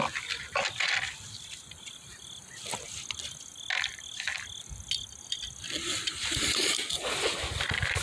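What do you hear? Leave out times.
Sharp clicks and rattles of 9mm cartridges and their plastic tray being handled as a box of ammunition is opened, coming in clusters with short pauses. Faint insects chirp steadily behind.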